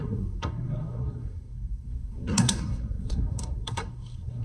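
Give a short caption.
A few sharp clicks and knocks from parts being handled in an engine bay, as hands work at an intake pipe and its silicone coupler.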